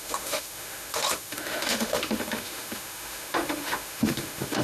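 Scattered light clicks and taps of a screwdriver working the screws in the metal rear panel of a DVD/VHS recorder, with two sharper taps near the end.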